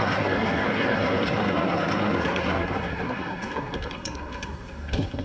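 Hafco AL-320G geared-head metal lathe running with a steady gear-train hum, then switched off about three seconds in and spinning down to a stop. A couple of sharp metallic clicks follow near the end.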